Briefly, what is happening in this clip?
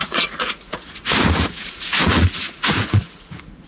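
Dense, wet snow crunching and scraping in irregular bursts as it is scooped by hand into a metal pot.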